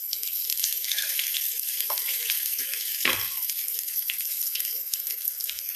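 Hot oil sizzling steadily in a stainless steel frying pan as semolina-coated stuffed capsicum slices shallow-fry. The metal spatula knocks against the pan about three seconds in and again near the end as the pieces are lifted out.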